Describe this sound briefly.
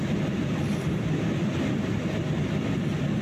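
Steady cabin noise inside an Embraer E195-E2 in flight: the low hum of its Pratt & Whitney PW1900G geared turbofan engines mixed with the rush of air along the fuselage, heard from a window seat over the wing.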